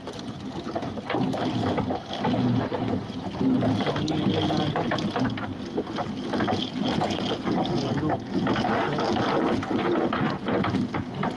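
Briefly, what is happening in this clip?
Monofilament gill net being hauled hand over hand into a small boat with mullet caught in it. The wet mesh rustles and drips without a break.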